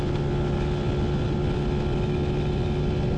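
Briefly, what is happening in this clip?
TVS Apache RTR 200 4V's single-cylinder engine running at a steady high rpm at highway cruising speed, its note holding pitch throughout, over steady wind and road noise.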